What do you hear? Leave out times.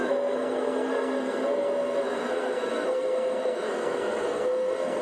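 Electric hydraulic pump of a 1/14-scale RC excavator whining steadily as its log grapple lifts a load of logs.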